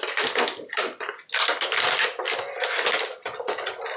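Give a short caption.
Clear plastic toy-packaging tray crinkling and crackling as it is flexed and a figure is pried out of it: a dense, irregular run of sharp clicks and crackles.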